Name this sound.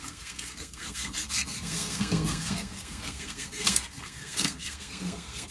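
sanding pipe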